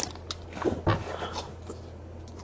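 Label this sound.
foil wrapper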